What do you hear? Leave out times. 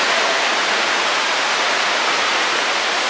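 Steady rush of water.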